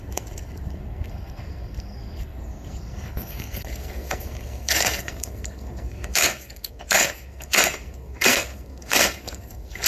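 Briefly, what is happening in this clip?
Garden rake being dragged through wet gravel and dead grass.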